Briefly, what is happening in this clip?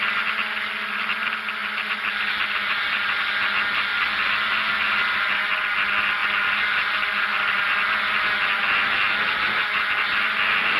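DJI F550 hexacopter's six electric motors and propellers running steadily as it hovers, heard up close from a camera on the airframe: a loud buzzing whine whose pitches waver slightly as the motor speeds adjust.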